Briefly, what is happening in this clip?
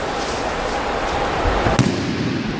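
Bodies hitting a wrestling mat in breakfalls as a partner is thrown again and again: several sharp slaps and thuds spread through, over steady room noise and low voices.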